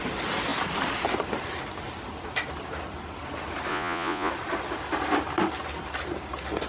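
Goats moving about in straw bedding, a steady rustling and shuffling with a few small clicks and two sharper clicks, the louder one later on.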